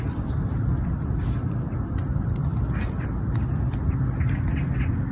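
Orange tabby cat's claws scratching tree bark: faint dry, crackly scratching in short irregular bursts, over a steady low background rumble.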